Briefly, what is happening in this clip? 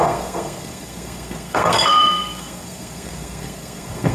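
Kitchenware clattering: three knocks of dishes or cookware being handled.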